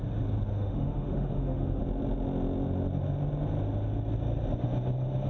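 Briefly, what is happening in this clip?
A road vehicle's engine running while driving.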